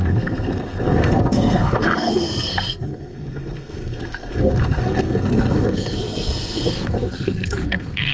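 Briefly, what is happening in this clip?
Scuba diver breathing through a regulator underwater: a hiss on each inhale.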